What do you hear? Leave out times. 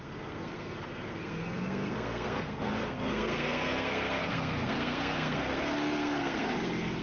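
Lifted pickup truck driving past under hard acceleration, its engine loud.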